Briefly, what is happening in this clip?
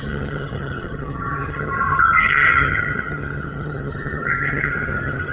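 Birds chirping and calling: faint high twittering throughout.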